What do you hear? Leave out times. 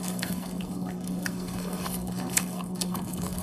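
Irregular crunches and cracks of a king crab leg shell being bitten and pulled apart, with chewing, over a steady low hum.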